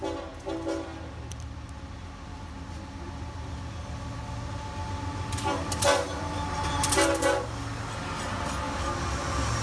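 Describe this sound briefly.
BNSF diesel freight locomotives' air horn sounding a friendly sequence.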